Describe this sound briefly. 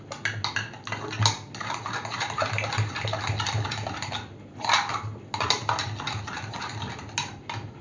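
Metal spoon stirring thick yogurt in a small ceramic bowl, scraping and clinking against the bowl's sides.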